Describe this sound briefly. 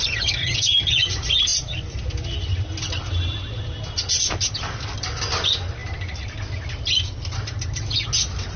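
Lutino budgerigars chattering and warbling in bursts of quick, high chirps, the budgie sounds given as a mating call. A steady low hum runs underneath.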